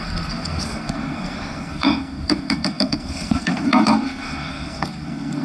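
A quick run of sharp clicks and taps, about a dozen in two seconds and loudest near the end, from a screwdriver and the plastic fairing parts of a motorcycle being fitted back on.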